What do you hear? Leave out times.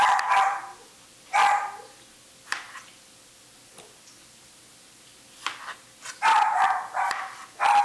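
A dog barking in short, loud barks.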